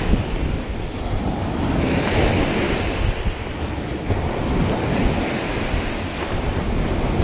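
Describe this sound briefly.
Small sea waves breaking and washing up onto a sandy beach.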